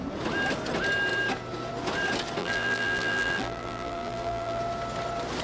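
Office photocopier running. A click and a motor whining up to speed are followed by steady mechanical whirring, with high tones that cut in and out a few times before one lower tone holds and stops near the end.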